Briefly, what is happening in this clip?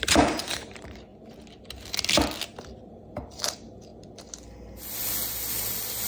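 A can opener clicking around the rim of a sardine can, with a few louder sharp knocks.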